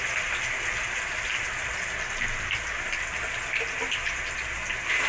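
Onion, ginger, garlic and chilli paste sizzling in hot mustard oil in a kadai, a steady hiss with scattered pops and crackles. The sizzle grows louder near the end as a spatula starts stirring the paste.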